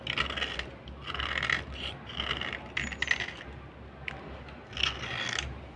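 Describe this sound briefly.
Small knife blade scraping a slate pencil in short strokes: five separate scrapes with pauses between them.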